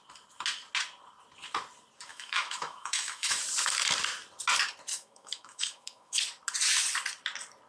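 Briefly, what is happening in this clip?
A kitten pouncing on and batting a small cloth toy across tatami mats: irregular scuffs, scratches and taps of paws and claws on the straw matting.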